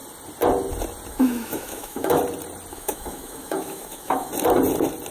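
Skunk live trap being handled, rattling and knocking in a series of about eight sharp knocks. Several knocks carry a short ringing tone.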